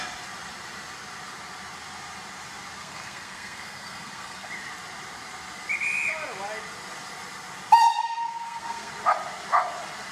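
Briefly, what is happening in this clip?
Steam locomotive No. 1638 hissing steadily as it moves along the platform.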